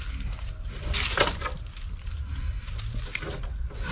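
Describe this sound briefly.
Footsteps crunching and rustling in dry leaf litter, irregular scattered crackles over a steady low rumble.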